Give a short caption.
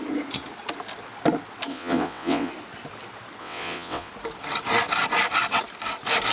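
Hand saw cutting through wood with quick, even back-and-forth strokes.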